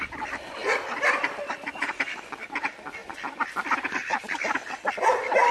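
A mixed backyard flock of ducks and chickens calling, with many short quacks and clucks scattered throughout and a louder call about five seconds in.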